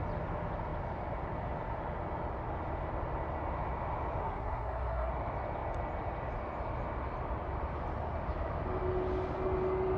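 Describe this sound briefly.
Boeing 757 freighter's twin turbofan engines running at low taxi power.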